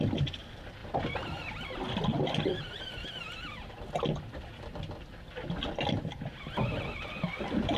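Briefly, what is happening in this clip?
Water lapping and slapping against a small boat's hull in uneven bursts as it drifts.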